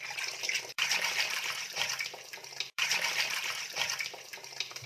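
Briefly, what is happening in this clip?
Water running and splashing steadily, with a faint low hum beneath.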